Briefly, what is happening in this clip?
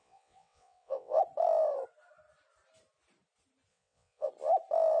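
Spotted dove cooing.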